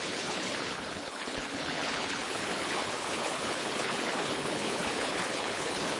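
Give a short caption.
Wind rushing over an externally mounted camera on a Storch light aircraft in low flight, with the engine and propeller drone underneath.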